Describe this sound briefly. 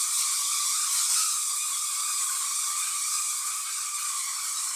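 Arcs from a ZVS-driven Tesla coil's discharge, a steady buzzing hiss.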